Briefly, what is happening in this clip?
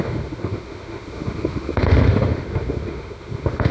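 Aerial fireworks shells bursting one after another: about eight sharp bangs at uneven intervals, some in quick succession, each trailing off in a low rumble.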